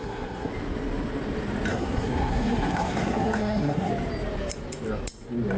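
Scattered light clinks and knocks of things being handled, over a steady background, with a faint tone that slowly falls in pitch in the middle.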